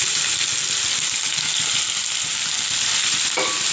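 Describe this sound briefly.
Freshly added chopped onions sizzling steadily in hot oil in a non-stick kadai, as a spatula stirs and scrapes through them in short strokes.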